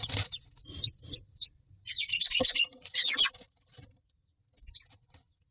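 Newly hatched common myna chicks begging with thin, high chirps while the adult feeds them at the nest, rising to two loud raspy bursts about one and a half and two and a half seconds in, with a sharp knock between them and some low rustling in the nest straw.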